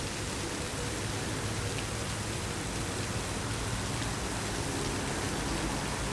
zürich 2 - enge, am gottfried-keller-denkmal
enge, am gottfried-keller-denkmal